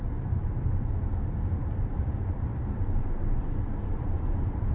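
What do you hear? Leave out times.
Steady low road rumble inside the cabin of a new Toyota Harrier SUV on the move, the muted running noise of a well-insulated car.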